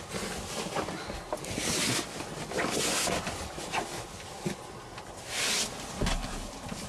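Bedding rustling as sheets and pillowcases are pulled off a bed, with a few louder swishes of fabric.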